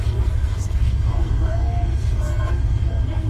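Chrysler car's engine idling while stopped, a steady low rumble, with faint voices in the background.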